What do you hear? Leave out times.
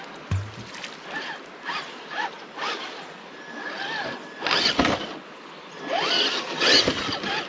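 Traxxas TRX-4 Sport RC rock crawler's brushed electric motor and gear drive whining in short throttle bursts that rise and fall in pitch as it crawls over rock.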